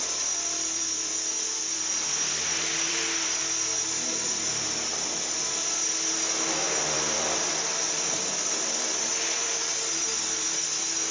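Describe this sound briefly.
Align T-Rex 450 SE V2 electric RC helicopter in flight: a steady high whine from its electric motor and gears over the rotor noise, the rotor noise swelling and fading several times.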